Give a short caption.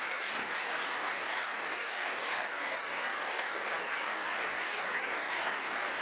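An audience applauding: a long round of steady clapping.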